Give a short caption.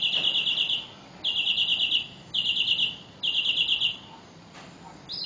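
Birds calling.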